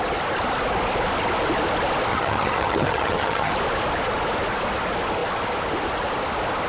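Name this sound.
water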